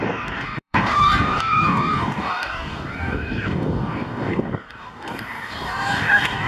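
Many young boys' voices shouting and cheering at once in celebration, high-pitched and overlapping, cut off briefly just under a second in.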